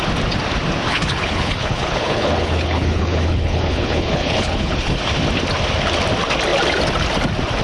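Sea water sloshing and lapping among shoreline rocks, a dense steady wash with small splashes, over a heavy low rumble of wind on the microphone that swells briefly around the middle.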